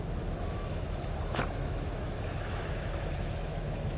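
Steady low rumble of a Hyundai container ship passing close by, mixed with wind on the microphone and water. A single sharp click about one and a half seconds in.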